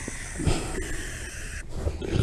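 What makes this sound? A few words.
roar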